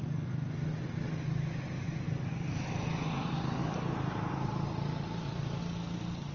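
A motor vehicle passing by, swelling and fading with a shift in pitch between about two and a half and five and a half seconds in, over a steady low drone.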